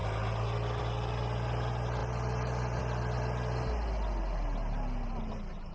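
Swaraj 744 XT tractor's three-cylinder diesel engine running hard under heavy load, pulling a loaded sand trolley with its rear wheels digging into soft sand. About three and a half seconds in, the engine note drops as the revs fall.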